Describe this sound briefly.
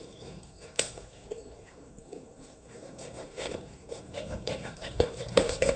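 Raw whole chicken being cut with a kitchen knife and pulled apart by hand on a wooden chopping board: soft, wet, sticky sounds of flesh and skin with sharp clicks now and then.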